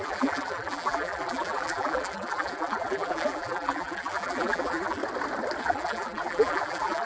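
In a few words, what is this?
stream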